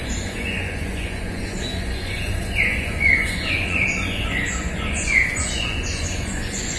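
Small birds chirping, a quick run of short falling chirps starting about two and a half seconds in, over a steady low rumble.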